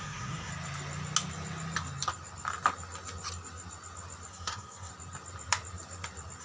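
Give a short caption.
Screwdriver clicking and scraping on the screw terminals of a plastic switch-and-socket plate as phase wires are fastened: scattered sharp clicks, over a steady background hum.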